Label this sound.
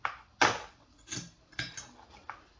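handling noise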